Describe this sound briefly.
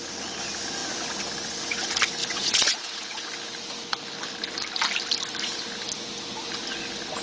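A dog pawing and splashing at shallow water in a plastic kiddie pool: water trickling and lapping, broken by short bursts of splashing.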